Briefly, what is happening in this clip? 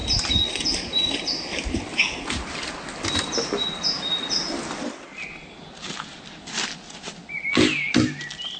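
Birds singing in a forest.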